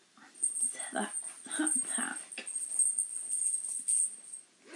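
Cloth and yarn rustling as a sock on double-pointed needles is handled and put into a red fabric project bag, a run of short scrapes through the middle, with some low murmuring.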